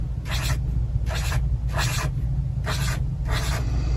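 Felt-tip marker on sketchbook paper, drawing small circles: short, faint scratchy strokes, about two a second.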